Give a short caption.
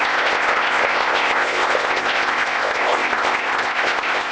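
An audience applauding steadily and at length, a dense, even clapping that keeps going without a break.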